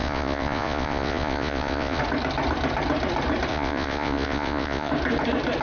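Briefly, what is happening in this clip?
Lister JP3 three-cylinder stationary diesel engine running steadily with an even, rapid beat.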